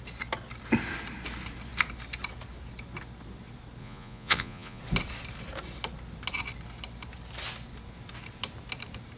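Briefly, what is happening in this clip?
Scattered light clicks, taps and small scrapes of a screwdriver and fingers handling plastic and metal parts inside an Epson EcoTank ET-8550 printer's carriage area.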